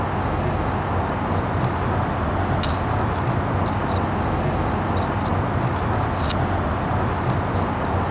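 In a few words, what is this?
ambience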